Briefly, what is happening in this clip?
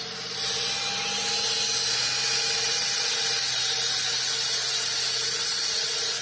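Angle grinder with a thin cut-off disc running.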